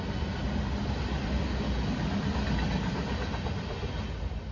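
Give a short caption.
Covered hopper cars of a freight train rolling past, a steady heavy rumble of steel wheels on rail with faint clicks.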